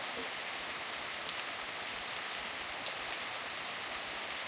Soft rain falling in my garden.
night, rain, soft